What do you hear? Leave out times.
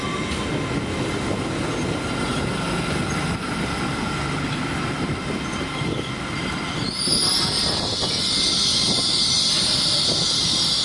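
Hull Trains Class 802 Paragon bi-mode train running in along the platform with a heavy rumble, braking to a stop with several steady high squealing tones from its wheels and brakes.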